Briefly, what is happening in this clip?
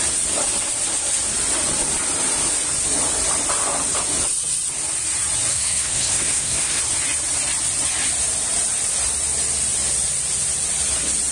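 High-pressure washer lance spraying a continuous jet of water onto a truck's engine and steel chassis frame: a steady, unbroken hiss.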